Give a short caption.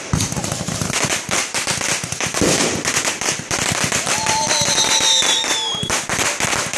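Aerial fireworks bursting.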